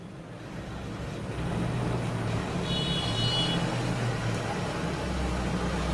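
Motor vehicle engine in the background, its rumble growing louder about one and a half seconds in and staying steady, with a short high tone near the middle.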